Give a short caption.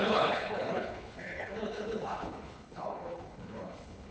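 Table tennis ball clicking off paddles and the table during doubles rallies, a string of sharp light knocks.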